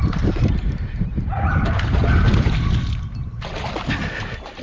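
Wind rumbling on the microphone, with water splashing as a hooked bass thrashes at the surface near the bank.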